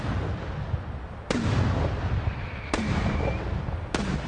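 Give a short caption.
Aerial fireworks display.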